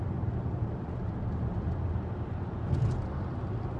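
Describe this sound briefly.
Steady low rumble of tyre and engine noise inside a moving car's cabin.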